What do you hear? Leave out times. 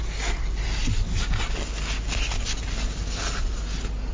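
Kitchen paper towel rustling and crinkling as hands rub vape tank parts dry, with small sharp clicks as the metal tank and coil parts are handled.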